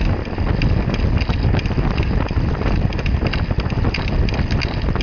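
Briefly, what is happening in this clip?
Steady wind rush on the microphone of a camera mounted on a racing bicycle moving at race speed, mixed with the bicycle's rolling road noise.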